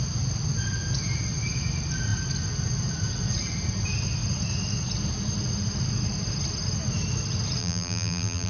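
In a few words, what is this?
insects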